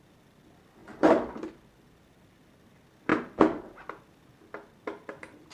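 Plastic electricity sub meter and its wires being handled on a tabletop: a clatter about a second in, two sharp knocks about three seconds in, then a run of small quick clicks as a screwdriver works the meter's terminal screws.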